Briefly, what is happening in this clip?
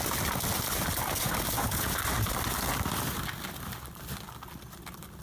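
A herd of Caspian mares milling close together on frozen, snowy ground, with the scuffing and knocking of many hooves and some rustling.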